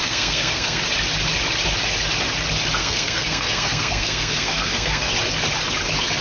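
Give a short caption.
Steady rain falling: an even hiss dotted with many small drop ticks, unchanging throughout.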